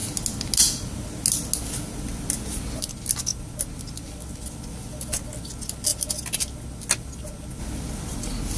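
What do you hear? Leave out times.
Scattered small clicks and taps of hard plastic being handled as a receiver module is worked out of its clear plastic case.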